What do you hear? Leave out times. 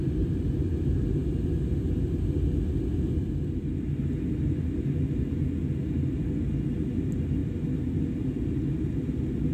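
Steady cabin rumble of an Airbus A320-251N in flight: its CFM LEAP-1A engines and airflow, heard from inside the cabin.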